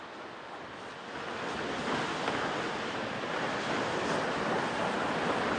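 A huge sheet of paper, 15 metres square, rustling and crackling as several people lift it and drag it across the floor. The rustle grows louder about one and a half seconds in and then holds steady.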